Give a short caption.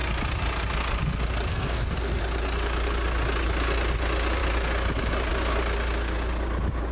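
Steady road and engine noise of a van driving at highway speed, heard from inside the cab.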